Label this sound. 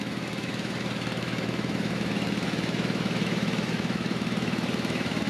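lawn mower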